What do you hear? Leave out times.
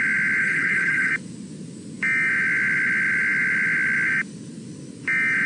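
Emergency Alert System relay of a child abduction alert.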